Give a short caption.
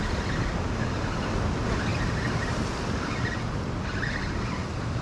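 Surf washing and breaking over the jetty rocks, over a steady low drone from a passing motorboat's engine.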